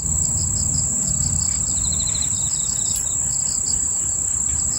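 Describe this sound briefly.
Grass insects chirping and trilling: a steady high-pitched trill with rows of rhythmic pulsed chirps, faint, over a low rumble.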